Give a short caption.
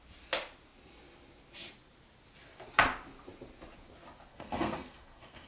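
Block of homemade soap handled and knocked against a wooden cutting board.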